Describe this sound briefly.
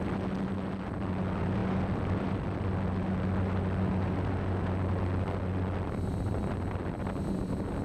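DJI F450 quadcopter's electric motors and propellers running steadily in flight, recorded on board, a continuous buzzing hum.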